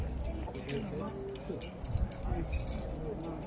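Climbing hardware (carabiners and quickdraws) clinking lightly in short, scattered metallic clicks, under faint, indistinct voices.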